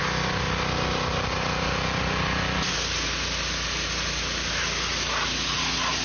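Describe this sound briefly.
A-iPower APW 3500 PRO petrol pressure washer running, its 223 cc engine running steadily while the wide-spray nozzle hisses water at high pressure against a motorbike.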